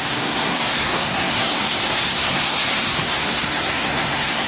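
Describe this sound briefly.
Steady rush of running water from a mountain stream and waterfall, an even hiss-like noise with no break.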